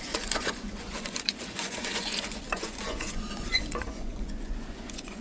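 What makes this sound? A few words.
camp gear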